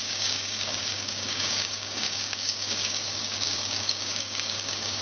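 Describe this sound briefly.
Salmon pieces sizzling steadily in hot oil in a nonstick frying pan. Chopsticks and a wooden spatula turning and scraping them make light clicks through the hiss.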